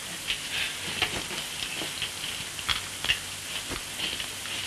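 Crickets chirping in short, repeated bursts, over the hiss and crackle of an old optical film soundtrack.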